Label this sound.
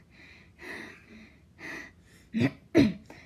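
sniffing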